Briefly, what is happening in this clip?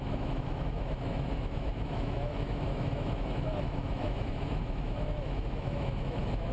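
BMW Z4 M Coupe's 3.2-litre straight-six running hard on a track lap, heard from inside the cabin, its pitch rising and falling with the revs over a steady rumble of road and wind noise.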